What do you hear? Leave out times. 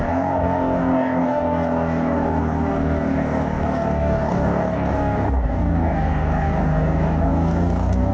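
Ford 5.0 V8 of a 2015 Mustang GT running through a Corsa Sport catback exhaust while driving, heard from outside the car.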